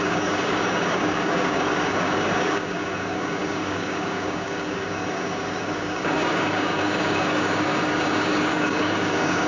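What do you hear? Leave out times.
A few scattered clicks and knocks of metal parts being handled at a three-jaw lathe chuck.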